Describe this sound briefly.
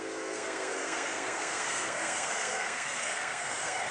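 Amtrak Northeast Regional train passing at speed, wheels on rail.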